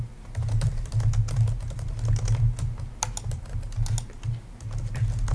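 Typing on a computer keyboard: irregular clusters of keystroke clicks, over a steady low hum.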